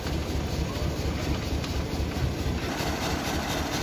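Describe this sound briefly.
Concrete mixer truck running.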